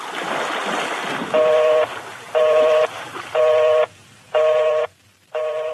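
Telephone busy tone after the other end has hung up: a steady two-pitch beep about half a second long, repeated once a second, five times, growing fainter toward the end. Faint splashing water comes before the first beep.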